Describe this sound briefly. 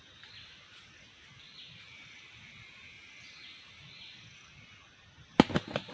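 Junglefowl rooster clucking.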